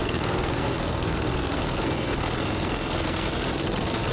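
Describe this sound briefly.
Go-kart engine running hard on track, its note rising and falling as the kart speeds up and slows through the corners. Wind rushes over the helmet-mounted microphone.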